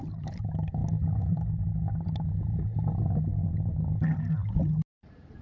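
Muffled underwater sound from a submerged camera: a steady low churning rumble of water and bubbles with small knocks as the swimmer moves. It cuts off abruptly about five seconds in to a quieter steady background.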